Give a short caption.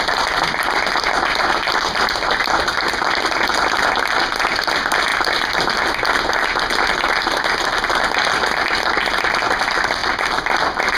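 Audience applauding.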